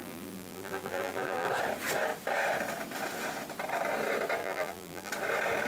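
Felt-tip permanent markers drawing on paper: faint scratchy strokes of the tips across the sheets, in several stretches with short breaks between lines.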